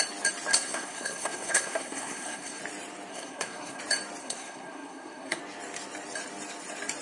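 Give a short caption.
Wire whisk beating thin ragi-flour batter in a ceramic bowl, with a soft wet stirring and quick irregular clicks of the wires against the bowl. More water is being whisked in to thin the batter and break up lumps.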